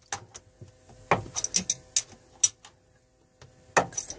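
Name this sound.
hand tool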